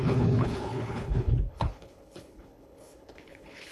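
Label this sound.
tape measure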